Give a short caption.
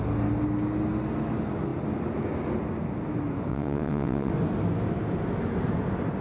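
Steady city road traffic, cars passing on a multi-lane avenue with a continuous rumble of engines and tyres.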